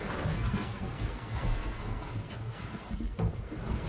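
Strong wind buffeting the microphone over the wash of waves against a drifting boat's hull.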